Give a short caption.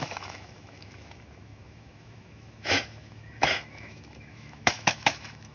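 Sharp clicks and knocks from a snake trap being handled.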